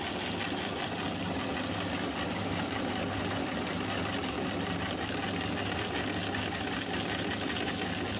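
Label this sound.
meat grinder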